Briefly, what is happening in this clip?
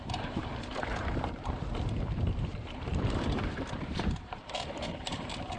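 Mountain bike riding over a dirt and gravel track: wind rumbling on the camera microphone, with tyre crunch and many short, sharp rattles and clicks from the bike over the bumps.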